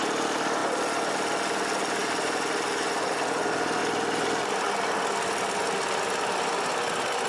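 Ural motorcycle's air-cooled flat-twin engine running steadily on the move, its throttle held open by a homemade throttle lock rather than the rider's hand. Its low note thins out a little about four seconds in.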